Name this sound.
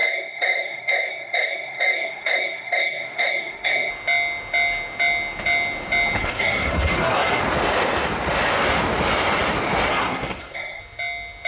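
crossing bell, train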